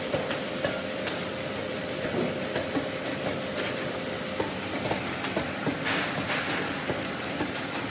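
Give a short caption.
Fish weighing and grading machine running: the conveyor belt's steady mechanical noise with a steady hum, broken by irregular knocks and clacks as the sorting flaps swing across the belt and fish are pushed off into the grading chutes.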